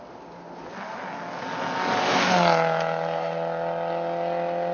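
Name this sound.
rally car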